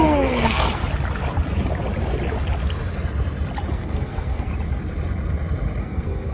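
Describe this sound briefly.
Kayak out on the water: a steady low rumble of wind on the microphone with faint water noise.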